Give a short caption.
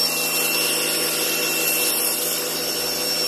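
Portland electric pressure washer's motor and pump running steadily under load, with the hiss of water spraying from the wand.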